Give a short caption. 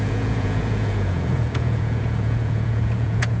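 Polaris Ranger 570 midsize side-by-side's single-cylinder engine running steadily under way, heard from the driver's seat.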